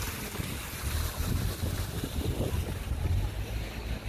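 Wind buffeting the microphone: an uneven, gusting low rumble over a steady hiss.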